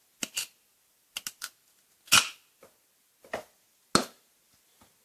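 Aerosol can's plastic cap tapping and knocking against a tiled wall while crushing cockroaches: about a dozen short, sharp clicks at uneven intervals, the loudest a little past two seconds and just after four seconds.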